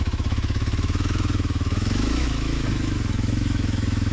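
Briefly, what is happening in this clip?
Kawasaki KLX 230 dirt bike's single-cylinder four-stroke engine running at low, steady revs, with only brief small changes in its note a few times.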